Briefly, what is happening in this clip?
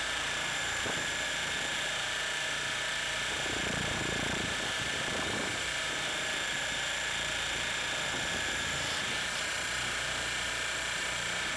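Radio-controlled helicopter's motor and rotor running steadily in flight, heard close up from a camera carried aboard: a loud, unbroken high-pitched whine made of several steady tones.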